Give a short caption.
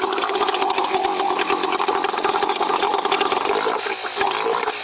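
British Seagull 102 outboard, a single-cylinder two-stroke, running steadily on test with its leg in a tub of water, making a rapid, even beat.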